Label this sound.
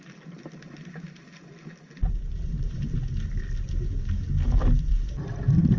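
scuba bubbles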